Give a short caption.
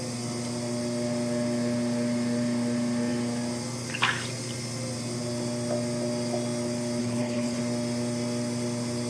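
Electric pottery wheel running with a steady motor hum while wet clay is recentered on it, hands and a sponge swishing against the spinning clay.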